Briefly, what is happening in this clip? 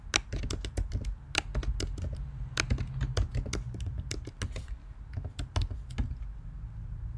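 Typing on a computer keyboard: irregular key clicks in quick runs with short pauses, over a steady low hum.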